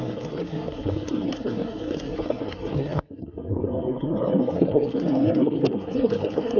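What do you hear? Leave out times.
Underwater water sound: a steady bubbling, gurgling rush with scattered sharp clicks.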